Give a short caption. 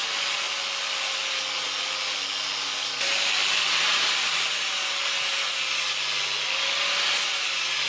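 Angle grinder with an abrasive disc grinding rust off the steel jaw of an old adjustable spanner: a steady motor whine over a loud grinding hiss.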